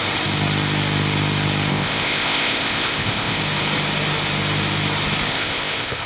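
Motorcycle engine running steadily under a constant hiss, fading out near the end.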